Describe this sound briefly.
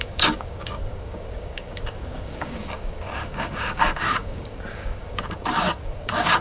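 Hand file rasping across a small silver ring in repeated strokes, rounding off its outside.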